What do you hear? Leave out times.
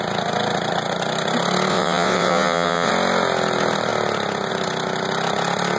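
Snapper riding mower's engine running while burning transmission fluid and pouring out thick smoke.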